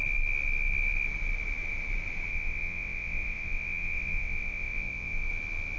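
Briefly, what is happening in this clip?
Steady high-pitched chorus of night insects, running unbroken.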